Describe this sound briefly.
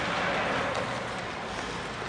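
Hockey skate blades scraping and carving on rink ice, a steady hiss with a few faint clicks over a low steady hum.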